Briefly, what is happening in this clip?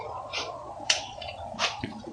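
Stray cats crunching dry kibble off paving stones: irregular, sharp little crunches and clicks.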